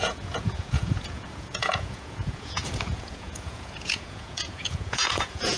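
Footsteps on dry, stony ground littered with sticks. Low thuds run throughout, with irregular sharp crunches and snaps; the loudest come about 1.5 seconds in and a cluster about 5.1 seconds in.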